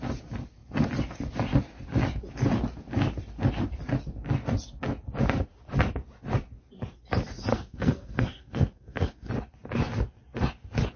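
A Pomeranian rooting at the bedding: quick, irregular scratchy rustles of quilt and blanket fabric, several a second.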